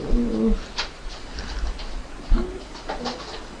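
A child's drawn-out hesitation hum, "uhhh", held on one pitch for under a second, then two brief, shorter hums, with a couple of sharp clicks in between.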